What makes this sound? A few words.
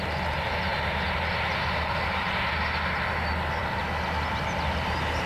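airliner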